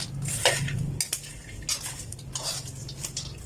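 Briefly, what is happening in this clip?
Metal spoon scraping and clinking against a metal wok as cacao seeds are stirred while dry-roasting over a wood fire. The strokes are irregular, a dozen or so.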